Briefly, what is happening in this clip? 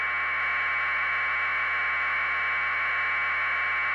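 Steady, unchanging hiss held in a narrow middle band of pitch, like static on a broadcast feed.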